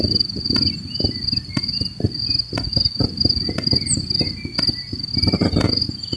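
Crickets trilling: a faint, steady, high-pitched trill without a break, over a low uneven rumble of wind and handling noise on the microphone.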